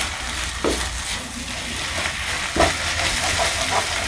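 Egg cooking faintly sizzling in a nonstick pan, with a wooden spatula scraping and knocking on the pan a couple of times as it breaks and spreads the egg.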